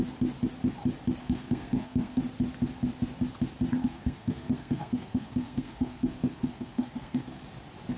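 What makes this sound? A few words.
coloured pencil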